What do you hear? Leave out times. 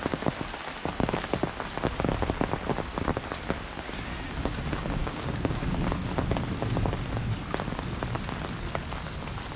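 Heavy rain falling steadily, with many close, sharp drop impacts pattering over the hiss and a low rumble swelling at times.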